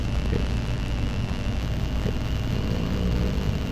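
Steady background hum and hiss with a faint, steady high tone running through it, and no speech.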